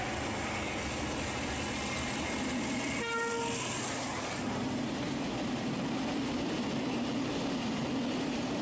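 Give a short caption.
Diesel locomotive engine running steadily, with three short horn toots.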